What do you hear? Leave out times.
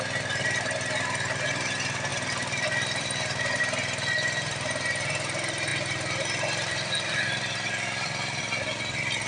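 Small petrol engine of a homemade walk-behind mini tractor running steadily under load as the machine tills a furrow through soil.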